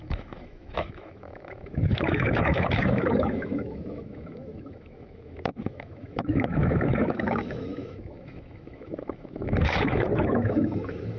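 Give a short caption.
Scuba diver breathing through a regulator underwater.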